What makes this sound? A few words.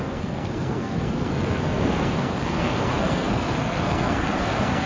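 ocean surf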